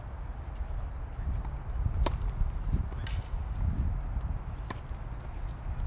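Tennis balls being struck with rackets: a few sharp pops, the loudest about two seconds in. A steady low rumble lies underneath.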